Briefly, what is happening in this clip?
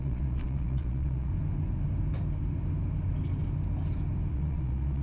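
Steady low rumble of an idling diesel truck engine.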